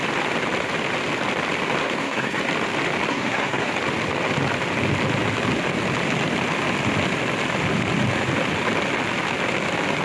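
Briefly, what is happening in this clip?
Steady rain falling, mixed with muddy floodwater rushing and churning through a concrete feeder channel.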